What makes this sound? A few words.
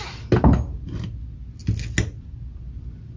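cordless drill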